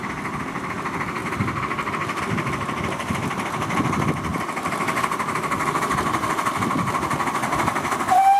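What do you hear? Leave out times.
A 10¼-inch gauge miniature steam locomotive, the streamlined 4-6-2 No. 6220 'Coronation', running its train along the track with a steady rumble and rattle.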